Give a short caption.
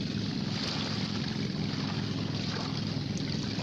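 A steady low engine drone, with a few faint clicks now and then.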